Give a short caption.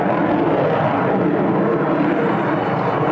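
Sukhoi Su-30MKK fighter's twin turbofan jet engines running loud, a steady rushing noise with a layer of humming tones in it.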